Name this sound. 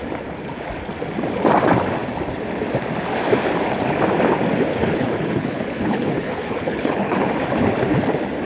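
sea waves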